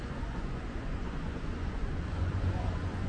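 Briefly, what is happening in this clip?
City street traffic.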